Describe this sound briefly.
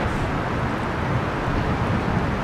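Steady wind and lake water lapping at the bank, with a few faint ticks.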